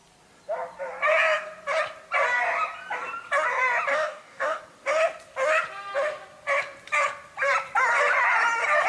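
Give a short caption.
A pack of hunting hounds giving tongue as they run a trail.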